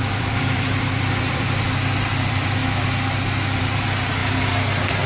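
Steady low mechanical hum running evenly throughout, with a single short click about five seconds in.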